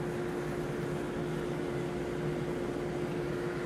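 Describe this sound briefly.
Forge blower running steadily, a constant hum over the rush of air feeding the fire while the workpiece heats.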